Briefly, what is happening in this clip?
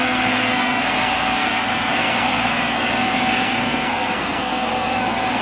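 Boat travel lift's engine running steadily as the gantry drives slowly across the yard with a boat in its slings: an even drone with a low, steady hum.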